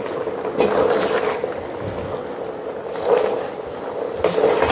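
Pork and bok choy stir-fry sizzling and bubbling in its juices in a stainless steel pot. A wooden spatula stirs and scrapes against the pot about three times, near the start, about three seconds in and near the end.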